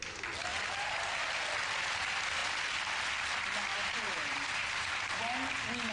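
Audience applause, a dense steady clatter of many hands that starts just after the beginning and eases near the end, with faint voices beneath it.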